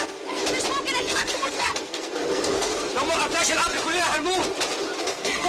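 Several people talking at once in excited, overlapping voices, with no clear words, over the steady running noise of a train.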